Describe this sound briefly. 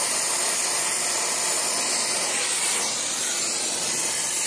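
Oxy-acetylene brazing torch flame hissing steadily while brazing copper refrigerant line joints.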